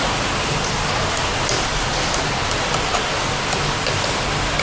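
Steel ladle moving through thick gravy in an aluminium pressure cooker, giving a few faint, sharp clicks against the pot over a steady low hiss.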